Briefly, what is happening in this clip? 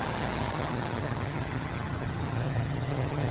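Street traffic noise with a city bus's engine drone.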